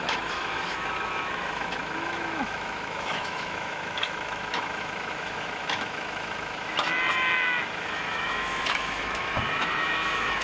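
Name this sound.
cow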